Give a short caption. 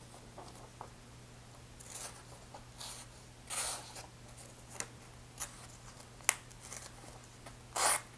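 Rough Ryder cotton-sampler pocketknife blade slicing through a sheet of hand-held paper in a cut test of its edge: several short papery swishes with a few small clicks.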